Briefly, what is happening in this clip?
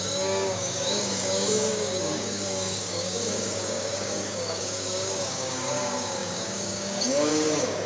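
Electric motor and propeller of a small foam 3D aerobatic RC plane (Laser Z2300), its whine rising and falling in pitch with constant throttle changes as it hovers and tumbles.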